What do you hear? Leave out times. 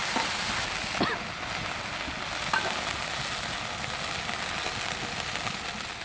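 Ginger and fennel-seed paste sizzling steadily as it fries in hot mustard oil in a wok, stirred with a steel ladle that clinks sharply against the pan a few times.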